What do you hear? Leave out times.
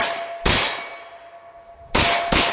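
Handgun fired in four quick strings of three, three, five and six shots, each shot met by the clang of a hit steel target.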